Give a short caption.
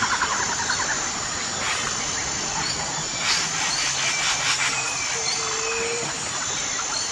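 Nature ambience: a steady high insect drone.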